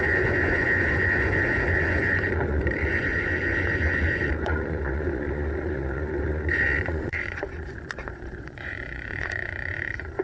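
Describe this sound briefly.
Bicycle freewheel hub buzzing with fast ticking while the bike coasts, cutting out briefly several times as the rider pedals. Wind rumbles on the helmet or bike camera microphone, and a few sharp knocks come from road bumps.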